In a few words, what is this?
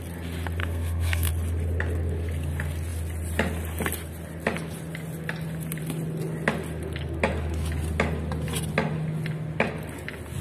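plant stems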